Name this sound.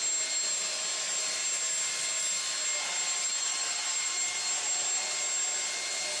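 vacuum cleaner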